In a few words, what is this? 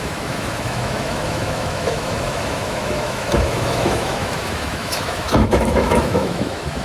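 diesel engine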